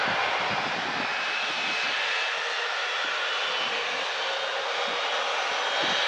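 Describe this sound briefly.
Boeing 767-300's twin turbofan engines running at low taxi power as the jet turns to line up: a steady rushing hum with a faint high whine over it.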